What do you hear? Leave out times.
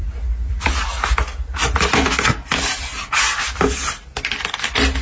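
Cardboard packaging being handled close up: a box of scalp-serum vials slid open from its sleeve and its tray handled, with rustling scrapes and several sharp taps.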